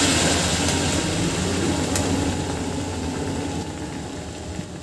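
Mango purée sizzling as it is poured into a hot kadhai on a low flame, the hiss fading steadily as the pour ends, with a small tick about two seconds in.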